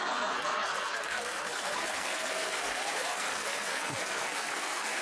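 Live audience applauding a punchline, a steady clatter of clapping that holds at an even level.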